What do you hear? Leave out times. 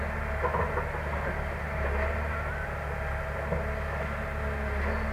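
Heavy diesel engines of a Cat hydraulic excavator and a dump truck running steadily during coal loading.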